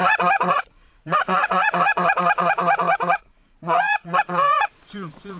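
Rapid Canada goose honks and clucks, loud and close, about six a second, in three quick runs with short breaks between them. Near the end a quieter series of lower, falling notes follows.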